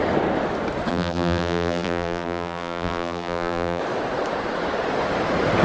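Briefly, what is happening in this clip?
Sea waves breaking and washing over a rounded-pebble shore.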